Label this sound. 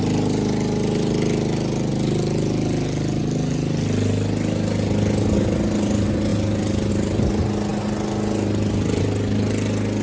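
lawn mower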